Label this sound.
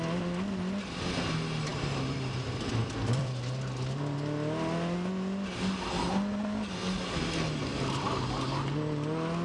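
car engine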